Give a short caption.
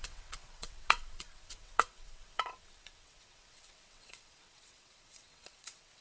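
Knife chopping on a cutting board.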